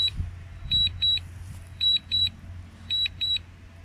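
DJI Mini 2 remote controller beeping its return-to-home warning: short high-pitched double beeps, one pair about every second, the sign that automatic return-to-home is under way.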